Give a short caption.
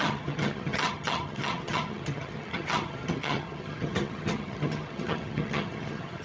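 Steel spatula blades chopping on a steel rolled-ice-cream cold plate.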